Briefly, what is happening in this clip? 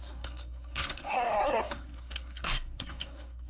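Clicks and clacks of hard plastic transforming-robot toys being handled and posed.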